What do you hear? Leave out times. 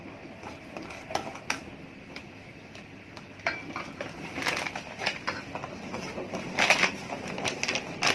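A spoon scraping and clinking against a stainless-steel mixing bowl as cake flour is stirred in, with the plastic flour bag rustling as it is poured.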